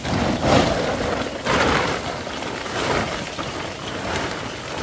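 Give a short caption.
Water splashing and trickling, with irregular knocks and clatter from work at the pond.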